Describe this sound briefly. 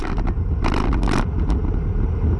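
Wind rushing over a handlebar-mounted camera's microphone on a road bike descending at speed: a loud, steady low rumble with tyre noise on the asphalt, broken by frequent short knocks and crackles.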